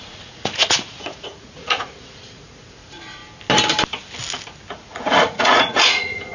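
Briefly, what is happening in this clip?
Scattered clinks and knocks of metal parts being handled.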